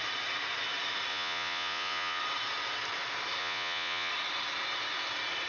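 Model-railroad freight train rolling past, its cars running over the track with a steady, even mechanical noise.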